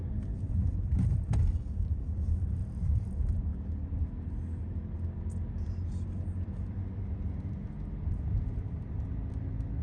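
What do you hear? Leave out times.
Car cabin noise while driving slowly on a wet road: a steady low rumble of engine and tyres.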